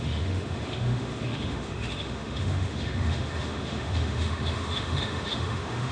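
A bird chirping in short high notes, speeding up to a quick run of about five chirps a second from about two and a half seconds in, over a low uneven rumble.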